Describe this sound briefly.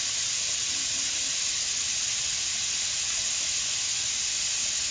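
A loud, steady hiss that runs on without a break or change in level.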